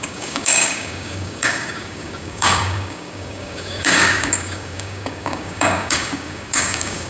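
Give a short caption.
Sharp clicks and taps of small parts being handled inside an opened HP Pavilion dv6000 laptop: about seven at uneven intervals.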